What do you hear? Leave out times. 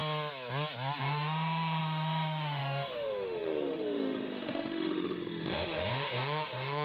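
Stihl MS 660 two-stroke chainsaw cutting into a thick rain tree trunk at high revs, its pitch sagging now and then as the chain bites under load.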